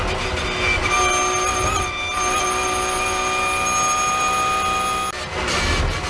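Porsche 911 GT3 R's flat-six racing engine at high revs, heard from inside the cockpit, holding a steady note at flat-out speed with a short break about half a second in. About a second before the end the steady note cuts off and gives way to a rougher, noisier sound.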